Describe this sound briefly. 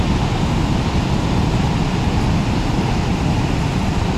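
Steady roar of Niagara's Horseshoe Falls: a huge volume of water pouring over the brink and crashing into the gorge, an even rushing noise weighted to the low end.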